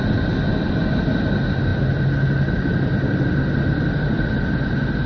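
Space recording converted to audio and presented as the sound of Neptune: a steady, dense noise with two high steady tones over it and a low hum that strengthens about two seconds in.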